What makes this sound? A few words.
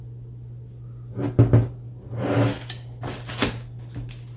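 tool handling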